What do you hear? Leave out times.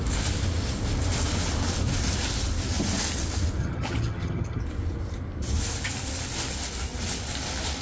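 Thin plastic carrier bag rustling and crinkling in irregular bursts as items are packed into it, over a steady low rumble.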